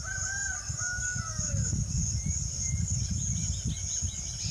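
A rooster crows once, a call of about two seconds at the start, over the steady high chirring of crickets.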